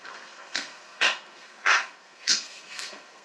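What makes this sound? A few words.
handled accessories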